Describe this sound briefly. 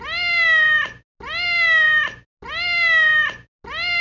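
An animal crying over and over in clear, high, pitched calls.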